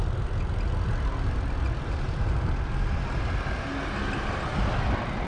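Road traffic noise: motor vehicles passing on a busy road, a steady heavy low rumble with a rushing hiss on top.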